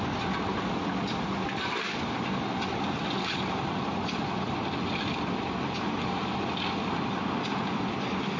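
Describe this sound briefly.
Lift-type drum concrete mixer machine running steadily under its engine.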